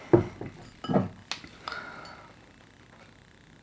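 Glass soda bottles being handled: four short knocks and clinks in the first two seconds as a bottle is set down and the next picked up, the last with a brief glassy ring.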